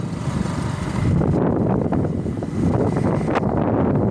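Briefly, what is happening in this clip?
Motorcycle running along at riding speed, with wind buffeting the phone's microphone in uneven gusts.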